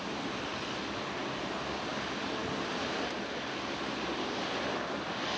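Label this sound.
jet engine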